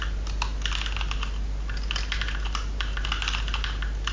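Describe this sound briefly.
Typing on a computer keyboard.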